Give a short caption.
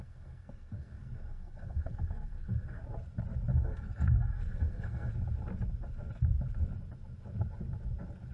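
Wind rumbling on the microphone over water splashing at the side of a small boat as a hooked shark thrashes alongside. Several sharp knocks against the boat.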